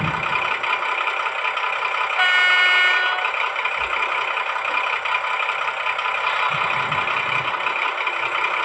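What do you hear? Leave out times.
Sound module of an H0 model DR class 106 diesel shunting locomotive playing diesel engine sound through its small onboard speaker.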